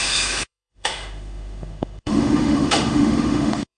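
Tap water running into a stainless-steel kettle, cut off abruptly. After brief silent gaps come a click and a quieter stretch, then a louder low rumble with a sharp click in its middle, also cut off abruptly.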